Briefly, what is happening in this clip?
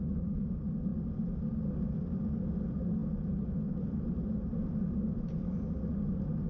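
Steady low rumble of wind buffeting on a bike-mounted action camera's microphone and road-bike tyres rolling on asphalt while riding at speed.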